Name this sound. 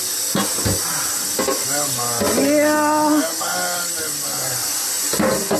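hiss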